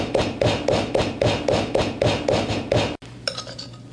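Wooden pestle pounding a chili, garlic and galangal paste in a clay Thai mortar, steady strikes about four a second, stopping suddenly a little over three seconds in; a few faint clinks follow.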